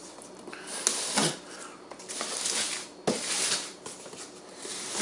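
A knife blade slicing through packing tape on a cardboard box, in several short scraping strokes, with one sharp tap about three seconds in.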